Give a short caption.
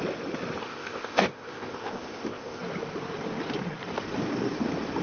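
Motorboat engine running slowly at idle, with water sloshing against the hull.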